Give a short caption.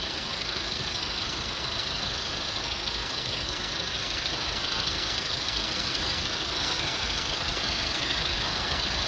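Low, steady rumble of an approaching Class 66 diesel locomotive hauling a freight train, growing slowly louder.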